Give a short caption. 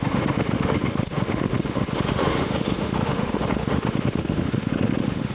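A Triumph America's parallel-twin engine running at low speed as the motorcycle rolls slowly, a steady, even beat of firing pulses.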